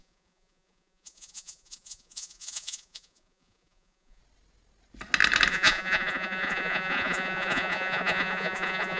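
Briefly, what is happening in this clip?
Several marbles rolling down the winding grooves of a wooden marble track, a steady rolling rumble.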